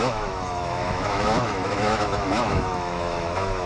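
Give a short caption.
Yamaha YZ250 two-stroke dirt bike engine revving up and down continuously as the rider works the throttle along a woods trail, heard from the rider's own bike with wind noise.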